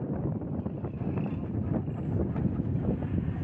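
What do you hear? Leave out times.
Steady street traffic and vehicle rumble, with wind buffeting the microphone.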